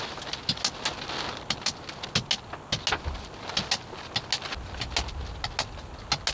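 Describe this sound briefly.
Hammer tapping a chisel to knock the protruding tops off wooden screw plugs in sapele hull planking, one hit per plug to trim them nearly flush.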